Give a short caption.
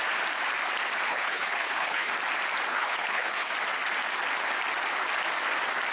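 Large audience applauding steadily: a long, unbroken standing ovation of many hands clapping.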